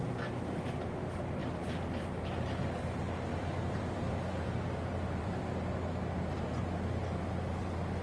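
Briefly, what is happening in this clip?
Heavy excavator diesel engine running steadily under work.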